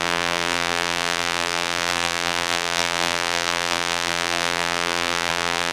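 Steady rush of wind over the microphone of a motorcycle-mounted camera at road speed, a loud even hiss with no engine note standing out.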